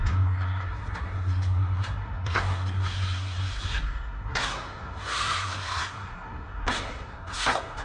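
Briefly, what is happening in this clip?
Drywall taping knife scraping and wiping joint compound along a wall joint.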